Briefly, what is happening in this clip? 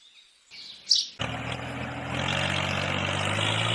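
Small electric motors of miniature model farm machines running in separate edited clips.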